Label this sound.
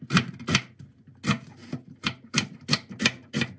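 frying food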